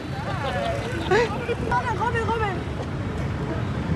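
Unclear voices talking over a steady low rumble of city street traffic.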